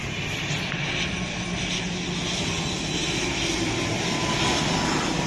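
Air Astra ATR twin-turboprop airliner on short final for landing, its engines and propellers running steadily and growing louder as it passes low overhead, loudest about five seconds in. A faint thin whine rides on top for a few seconds in the middle.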